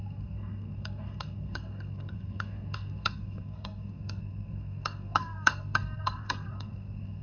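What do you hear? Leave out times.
Metal tongs and a kitchen knife clicking and tapping against a ceramic plate as braised chicken is handled and cut.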